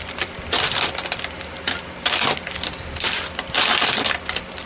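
Plastic packaging crinkling and rustling in several short bursts as packs of makeup puffs in clear plastic bags are handled and pulled from a plastic mailer bag. The loudest crinkle comes near the end.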